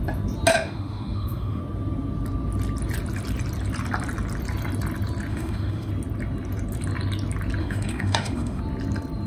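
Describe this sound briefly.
Soup broth pouring and dripping from a tipped steel pot into a ceramic bowl of chicken and vegetables, with a few sharp clinks.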